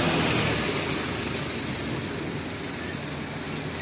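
Steady hissing street ambience of traffic on a wet road, with a faint low engine hum at times, easing a little in level.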